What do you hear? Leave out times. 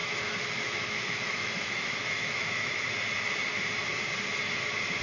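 Steady whirring hum and hiss of a ventilation fan running in a paint shop, with a constant high whine over it. A few faint soft thumps come and go.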